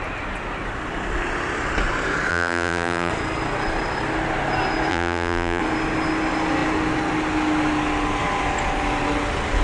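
City street traffic: cars passing on the road, a steady wash of engine and tyre noise with an engine hum. It grows louder about one and a half seconds in.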